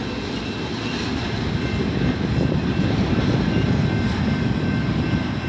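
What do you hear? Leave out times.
BNSF double-stack container train rolling past close by: a steady rumble of steel wheels on rail with clickety-clack.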